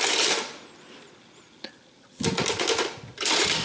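Olivetti Summa 15 mechanical adding machine cycling under its hand lever, printing the total and clearing its register. There is a burst of clatter at the start, a single click near the middle, then a longer, louder run of clatter in the last second and a half.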